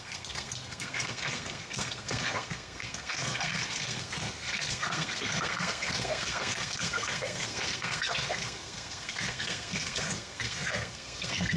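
Hands squeezing and churning soaked shredded paper in water, an irregular run of wet squelches, crackles and small splashes as the paper is worked against the ridged basin. The paper is being soaked and broken down into pulp for papier-mâché.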